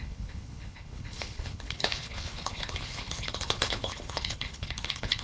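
A thin metal tool stirring thick coloured leather filler in a small clear plastic pot, blending the colours together. It makes a fast, irregular run of small clicks and scrapes against the pot, starting a little over a second in.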